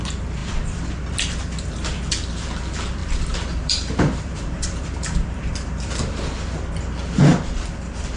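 A person eating shrimp and rice by hand, close to the microphone: chewing and small mouth clicks and smacks. There is one dull thump about seven seconds in.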